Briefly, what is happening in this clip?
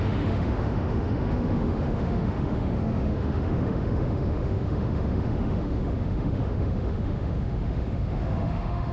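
Wind rush and rolling noise from a Yamaha RD 350 slowing down and pulling off the track with a technical problem, getting steadily quieter as it loses speed.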